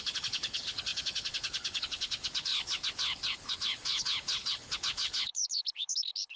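A flock of sparrows chirping: rapid, overlapping chirps with no pause. About five seconds in it cuts abruptly to a different songbird singing quick, high whistled notes.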